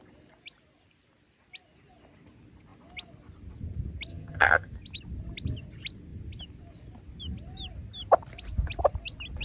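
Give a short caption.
Young chicks peeping in short, high calls.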